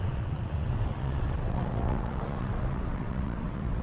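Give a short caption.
Street traffic noise: a steady rumble of passing vehicles.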